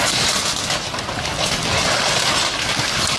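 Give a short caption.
Concrete stave silo collapsing: a few sharp cracks.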